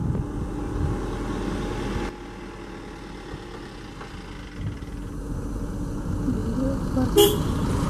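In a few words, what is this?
car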